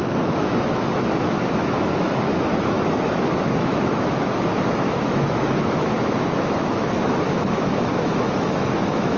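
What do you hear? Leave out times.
Whitewater river rapids rushing: a loud, steady noise of churning water.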